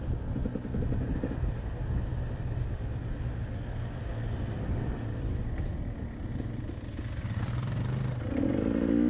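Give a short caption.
Dirt bike engine being ridden on a trail, rising in pitch as the throttle opens and dropping back again several times over a steady low drone.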